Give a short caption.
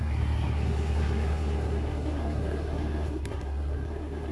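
JLG 600A boom lift's engine running at a steady idle.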